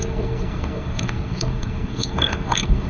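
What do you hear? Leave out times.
Several sharp computer mouse clicks at irregular intervals.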